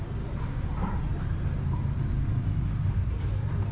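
Steady low rumble of street traffic, with passing vehicle engines, mixed with faint background voices.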